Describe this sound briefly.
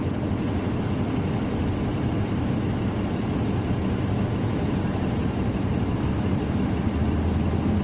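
Caterpillar C13 ACERT diesel engine of a 2009 NABI 416.15 transit bus running steadily with its engine cooling fans on.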